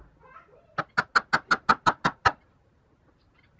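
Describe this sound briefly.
Mallet striking a woodworking chisel as it chops into a wooden block.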